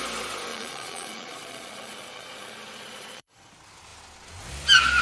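Car engine idling just after being started with the key, then cutting off abruptly about three seconds in. A car engine then revs up, with a short tire squeal near the end.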